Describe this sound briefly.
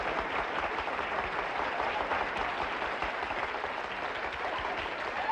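Studio audience applauding in one long, steady round of clapping.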